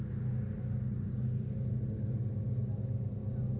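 An engine running at a constant speed, giving a steady hum that neither rises nor falls.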